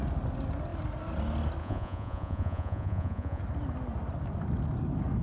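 Honda XR motorcycle's single-cylinder engine running steadily while the bike is ridden.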